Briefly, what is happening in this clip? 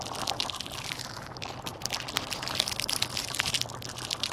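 Stew bubbling steadily in a pot over a wood fire, with a few isolated crackles and pops.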